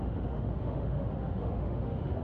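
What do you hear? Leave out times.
Steady running noise of a JR West 281 series limited express train at speed, heard from inside the passenger cabin as it crosses a steel truss bridge: a constant rumble of wheels and motors with no change in pace.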